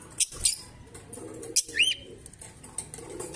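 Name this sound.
lovebird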